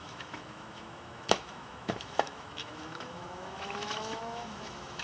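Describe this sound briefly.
Split firewood logs tossed one at a time onto a pile beside a stone fire ring, each landing with a sharp wooden clunk.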